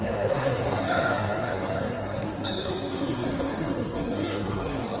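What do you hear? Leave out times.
Basketball bouncing on a hard indoor court amid players' voices, echoing around a large sports hall.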